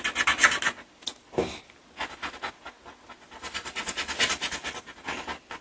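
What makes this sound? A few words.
felt-tip pen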